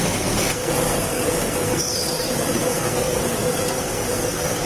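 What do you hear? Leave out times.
Animal-feed pellet production line machinery running.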